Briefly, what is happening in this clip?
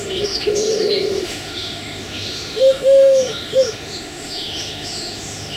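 Garden birdsong: small songbirds chirping and twittering high up.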